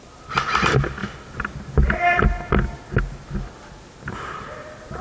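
Airsoft gunfire in an indoor arena: about five sharp cracks between about one and three seconds in, from shots and BBs striking plywood barricades.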